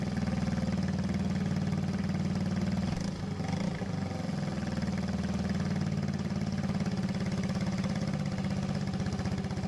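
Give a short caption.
Briggs & Stratton LO206 single-cylinder four-stroke kart engine on a dyno.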